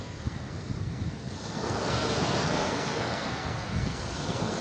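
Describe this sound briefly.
Small sea waves breaking and washing up a sandy beach.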